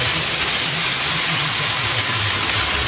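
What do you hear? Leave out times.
Model train running along the track: a steady rolling hiss with an uneven low rumble underneath.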